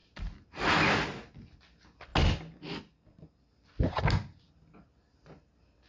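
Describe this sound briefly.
Art supplies being handled and set down on a tabletop: a series of sharp knocks and clacks.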